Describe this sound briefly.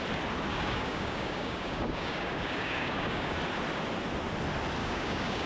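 Whitewater rapid rushing loudly around an open canoe, with waves breaking and splashing over the bow.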